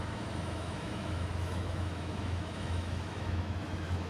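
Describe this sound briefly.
Steady, unbroken low drone of heavy diesel engines: concrete mixer trucks and concrete boom pumps running continuously during the pour.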